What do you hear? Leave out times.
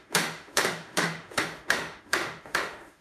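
Jump rope being skipped on a hard floor.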